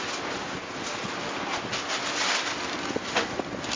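Wind and handling noise on a handheld camera's microphone inside a car: a steady rush broken by many short scratchy rustles.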